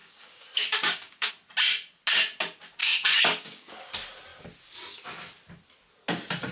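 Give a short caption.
White PVC 90° pipe elbow being pushed and twisted onto a compost toilet's plastic vent pipe: a series of sharp plastic scrapes and knocks.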